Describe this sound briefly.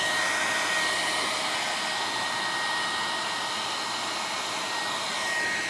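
Handheld heat gun blowing hot air across a painted surface: a steady rush of air with a thin, steady high whine.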